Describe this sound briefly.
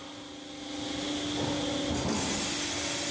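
Sawmill cutting line running: the Wravor 1200 P-NB horizontal band saw and its saw units and conveyors give a loud, steady mechanical whine and rush.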